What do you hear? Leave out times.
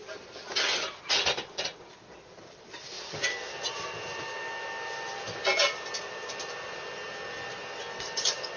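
Steel pieces and the electrode holder clinking and knocking on a steel welding table.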